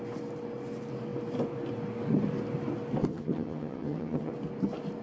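Bread dough being kneaded by hand in a stainless steel bowl: irregular soft thumps and knocks as the dough is pressed and pushed against the metal, the sharpest about halfway through. A steady background hum runs under it.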